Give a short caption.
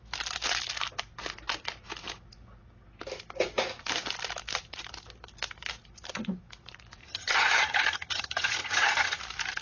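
Clear plastic bag crinkling and tearing in the hands in several bursts.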